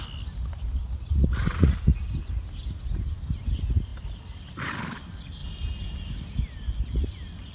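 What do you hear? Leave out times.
A Kentucky Mountain Saddle Horse gaiting on soft turf: dull hoofbeats, with four short breathy snorts.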